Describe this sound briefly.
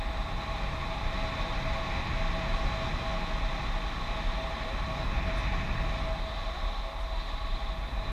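Wind rushing over the camera's microphone during a tandem paraglider flight, a steady rumble, with a steady high-pitched tone running through it.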